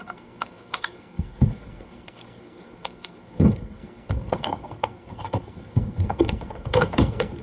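Plastic Tech Deck ramp pieces and connectors being handled and snapped together on a wooden table: scattered light clicks, a sharp knock about three and a half seconds in, then a busy run of clicking and tapping.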